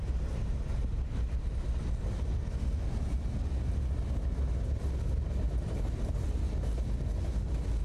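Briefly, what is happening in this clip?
Freight cars rolling past: a steady, loud rumble of steel wheels on rail, with frequent clicks over the rail joints.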